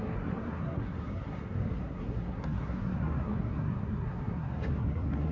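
Steady low background rumble, with a few light clicks and taps as a car head unit and its plastic mounting cradle are handled on a workbench.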